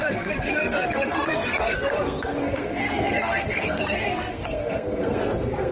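Crowd of people talking and calling out over one another, a steady babble of voices with no single clear speaker.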